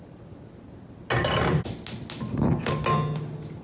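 Cast iron skillet put down on a gas stove's cast iron grate: a scrape about a second in, then several sharp metal clanks and knocks that die away.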